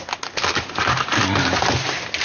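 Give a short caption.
Plastic courier mailer bag being slit open with a utility knife and pulled off a cardboard box: irregular crinkling and tearing of the plastic.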